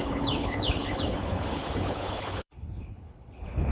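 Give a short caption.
A songbird singing a short run of about five quick whistled notes, each sliding down in pitch, over a steady low outdoor rumble.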